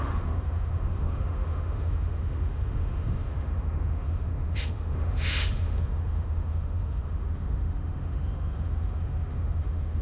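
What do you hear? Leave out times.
EMD SD40-2XR diesel-electric locomotive running on its turbocharged two-stroke V16 EMD 645 engine.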